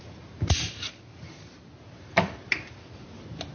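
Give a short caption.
A handful of short, sharp metallic clicks and clacks as the kick-starter shaft, return spring and small parts are fitted by hand into a Yamaha PW50's open clutch-side case.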